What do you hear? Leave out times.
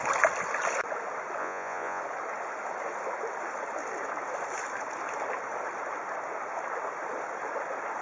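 Shallow river running steadily over a stony bed, a continuous rushing water noise.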